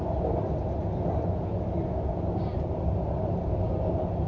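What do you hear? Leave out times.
MTR Q-Train metro car running, heard from inside the passenger cabin.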